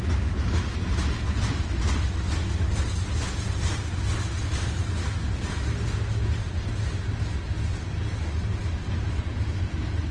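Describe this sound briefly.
Freight cars of a mixed freight train rolling past at close range: a steady, heavy low rumble with rapid, continuous clicking of steel wheels on the rails.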